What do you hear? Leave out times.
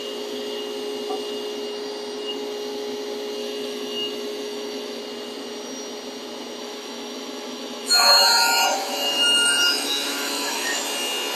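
Wooden boards being handled and slid against each other on a workbench.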